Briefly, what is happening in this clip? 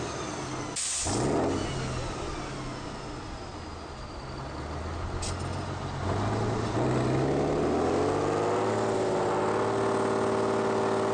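Diesel engine of an 8x8 Tatra trial truck working hard in deep mud.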